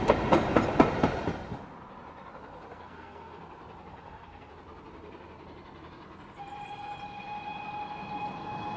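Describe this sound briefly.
A steam-hauled train running close by.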